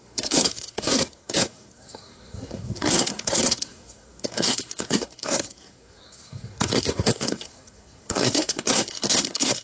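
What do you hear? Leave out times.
Dried corn kernels being rubbed and twisted off the cob by hand.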